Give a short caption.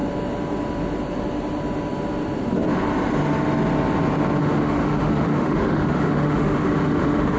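Madrid Metro 8000-series train running through a tunnel, heard from inside the front car: a steady rumble of wheels and motors that grows gradually louder.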